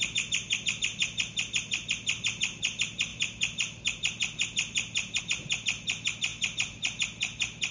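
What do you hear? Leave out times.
Guinea pig chirping, a rare guinea pig call.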